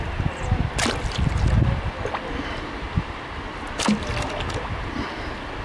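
Kayak paddle strokes on calm creek water: the blade dips in with a sharp splash twice, about three seconds apart, over a low rumble.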